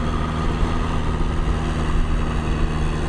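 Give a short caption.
Kubota M6040 tractor's diesel engine running steadily as it works a wet paddy field.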